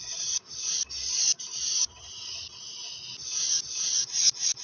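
Felt-tip marker drawn in strokes along a ruler on paper, making repeated scratchy rubs. The strokes are longer in the first half and become shorter and quicker, about three or four a second, in the second half.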